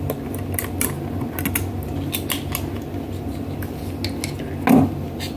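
Light, scattered clicks of a set of plastic measuring spoons knocking together on their ring as salt is measured into a plastic mixing bowl, with one sharper tap about five seconds in.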